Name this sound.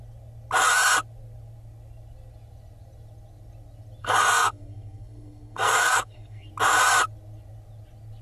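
owl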